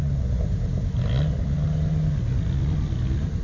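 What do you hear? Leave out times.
Off-road 4x4 engines running over a steady idle.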